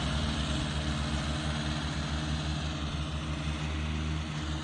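Mahindra 575 tractor's diesel engine running steadily under load, pulling a loaded tipper trailer through soft sand, with a low, rapid pulsing.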